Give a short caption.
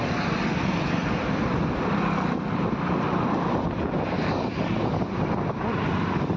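Loud, steady vehicle noise from travelling at speed along a highway: engine and road rush with wind over the microphone.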